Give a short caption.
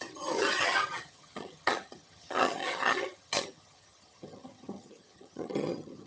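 A perforated metal skimmer stirring and scraping through frying onions and green chillies in a metal kadhai, in a run of strokes with a few sharp clinks of metal on the pan.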